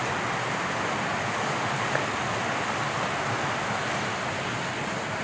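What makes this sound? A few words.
ambient noise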